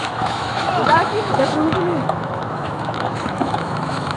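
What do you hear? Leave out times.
Scattered, faint children's voices and short calls over steady low outdoor background noise.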